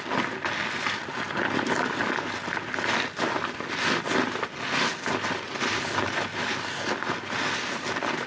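A new foam sponge full of detergent suds squeezed over and over by rubber-gloved hands in soapy water: wet squelching and a fizzing crackle of popping foam bubbles, swelling with each squeeze.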